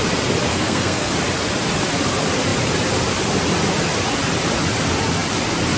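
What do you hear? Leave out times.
Underground cave waterfall pouring steadily into its pool: an even, unbroken rush of falling water.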